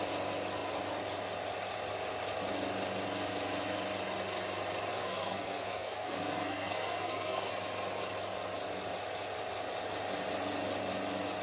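Ferm disc sander running steadily while the edge of a round pine board is sanded against its disc. The sanding sound briefly changes about five and a half seconds in, as the board's contact with the disc shifts.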